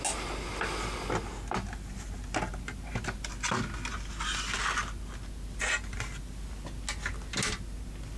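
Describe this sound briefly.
Plastic case of a small DAB kitchen radio being unscrewed and prised apart: scattered clicks and knocks of screwdriver and plastic parts.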